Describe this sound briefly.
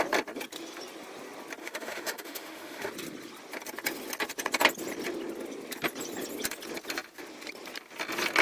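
Paintbrush strokes on a welded square steel-tube table frame as black paint is brushed on: soft, irregular scratching and tapping of the bristles against the metal, coming in bunches.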